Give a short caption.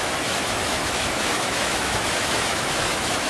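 Steady rush of river water pouring over a rocky bed of rapids, a continuous even roar.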